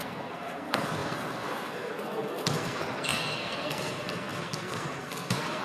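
Basketballs bouncing on a hardwood gym floor, several sharp bounces over the steady hum of a large practice gym, with voices in the background.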